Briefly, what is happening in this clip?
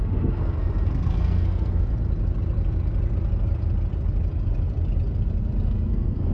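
A vehicle's engine running steadily while driving, a continuous low rumble.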